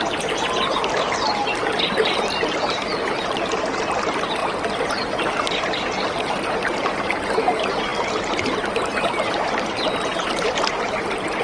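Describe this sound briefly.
Steady running water like a flowing stream, with birds chirping through it.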